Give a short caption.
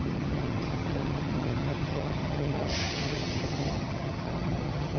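City street traffic with a diesel city bus running close by.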